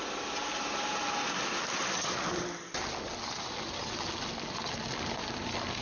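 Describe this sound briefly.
An SUV driving on a dirt and gravel road.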